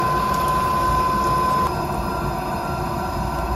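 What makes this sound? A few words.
potter's wheel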